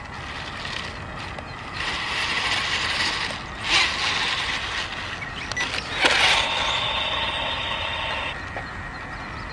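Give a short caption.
Electric motor and gearbox of an HC-801 RC stunt motorcycle whirring as the toy drives, swelling and easing in stretches as it speeds up and slows down, with a few sharp clicks.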